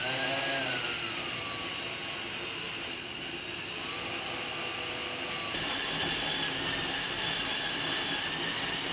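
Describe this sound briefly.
Cordless drill turning a hole saw through the camper roof, cutting the wiring hole for a solar panel: a steady grinding whir.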